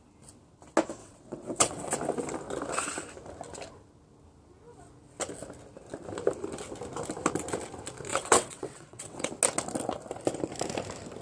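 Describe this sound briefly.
Kids' kick scooter on brick block paving: its small plastic wheels rattle as it rolls, with many sharp clacks of the deck and wheels hitting the ground as hops and spins land. Several stretches of rolling rattle come and go.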